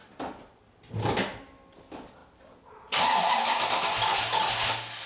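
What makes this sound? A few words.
car engine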